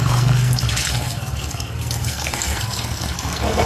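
Kitchen tap running as a washed dinner plate and hands are rinsed under the stream in the sink, a little louder in the first second.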